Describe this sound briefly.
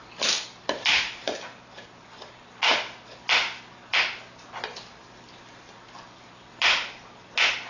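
Metal utensil clinking against a glass bowl of sliced red onions.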